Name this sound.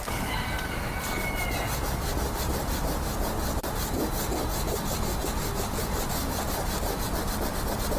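drawing tool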